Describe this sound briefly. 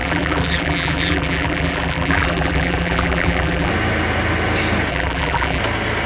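Diesel engine of a small wheel loader running.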